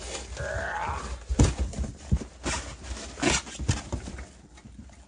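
Scattered knocks and clicks of bench-grinder parts and packaging being handled and rummaged through, over a steady low hum. A brief wavering whine about half a second in.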